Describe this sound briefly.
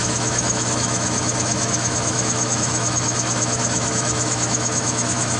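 Metal lathe running steadily under a cut, its tool turning down a steel TH400 transmission output shaft: a steady hum of the motor and gearing with a faint high whine above it.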